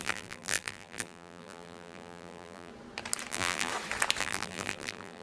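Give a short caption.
Clear plastic bags of round resin diamond-painting drills being handled, crinkling in bursts.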